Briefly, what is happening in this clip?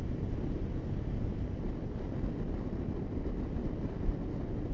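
Wind buffeting the camera microphone of a tandem paraglider in flight.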